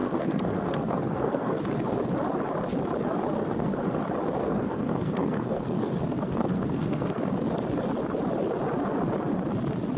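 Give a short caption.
Loud, steady rushing noise of wind and surf, with wind buffeting the microphone.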